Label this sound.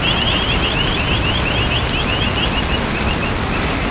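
bird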